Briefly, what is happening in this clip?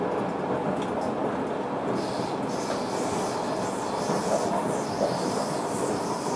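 Interior running noise of a Kawasaki Nippon Sharyo C751B metro train at speed: a steady rumble of steel wheels on rail, heard from inside the passenger car.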